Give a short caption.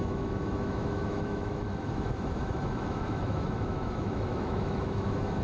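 Motorcycle engine running at steady road speed under loud wind rush, its pitch drifting gently up and down as the revs change.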